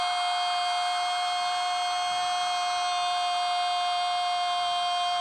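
A long, dead-steady held tone with many overtones over the roar of a stadium crowd celebrating a goal.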